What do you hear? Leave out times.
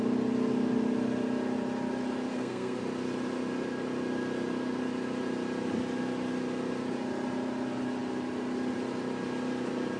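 Hardy Navigator motor boat's engine running steadily under way, heard from inside the wheelhouse.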